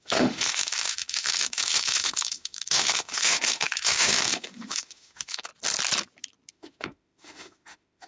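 Plastic wrapper of a trading-card pack being torn open and crumpled, in loud bursts of crinkling and rustling for about six seconds. After that, only a few soft taps and clicks as the cards are handled and slid out of the pack's box.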